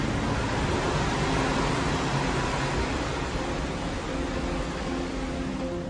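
Steady rushing noise of wind and sea heard from a ship's rail out on open water.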